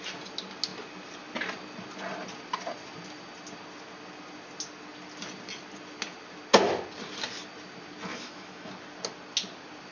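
Kitchen knife cutting the head off a smooth flutemouth on a wooden cutting board: wet squelching and small taps as the slippery fish is handled. About six and a half seconds in comes one sharp knock as the blade goes through and hits the board.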